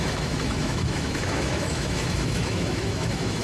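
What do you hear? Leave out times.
Street traffic rumbling.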